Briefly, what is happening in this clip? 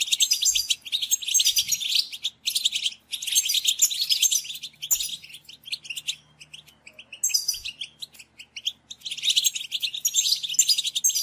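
European goldfinches twittering in a flock.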